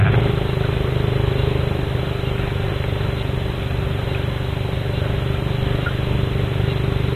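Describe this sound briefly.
A small engine running steadily, a low even drone with a constant pitch.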